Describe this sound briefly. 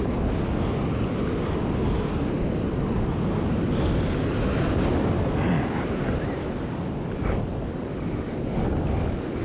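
Loud, steady wind rumble on a point-of-view camera's microphone, mixed with the wash of small ocean waves around a stand-up paddleboard.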